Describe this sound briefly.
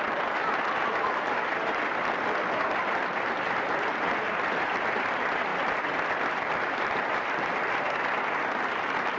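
Crowd applauding, a dense steady clapping without a break.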